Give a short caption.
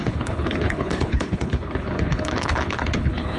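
Fireworks display going off in quick succession.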